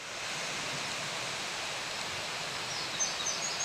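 Steady rush of a river running over rocky rapids, with a faint bird chirping near the end.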